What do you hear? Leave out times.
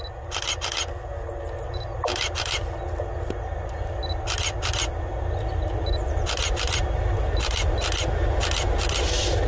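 GB Railfreight Class 66 diesel locomotive, its EMD two-stroke V12 running, approaching and growing steadily louder.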